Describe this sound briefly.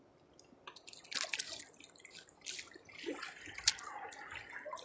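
Water sloshing and splashing close by, with scattered knocks and clicks of handling.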